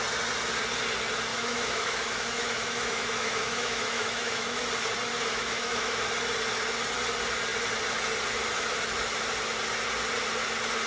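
Electric kitchen blender running steadily at full speed, grinding tomato, with an even motor hum under a broad whirring hiss.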